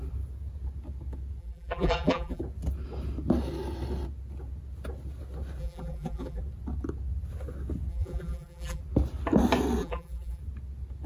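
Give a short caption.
Embroidery needle and floss being pulled through a denim cap and its stabilizer while satin-stitching.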